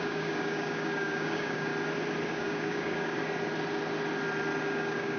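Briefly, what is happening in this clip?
TYM T25 compact tractor's diesel engine running steadily at full throttle, driving a loader-mounted hydraulic post-hole auger as it bores into the ground without bogging.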